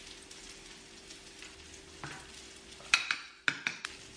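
Food sizzling steadily in an oiled frying pan over a low steady hum, with several sharp metallic clinks and knocks in the last second and a half from a spoon, measuring cup and box grater being handled on the counter.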